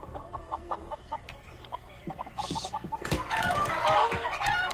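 Chickens clucking in short repeated calls, growing louder and busier about three seconds in.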